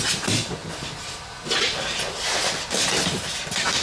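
Hands handling a styrofoam packing box and the foam model-plane parts in it: a sharp knock about half a second in, then a few scrapes and rustles.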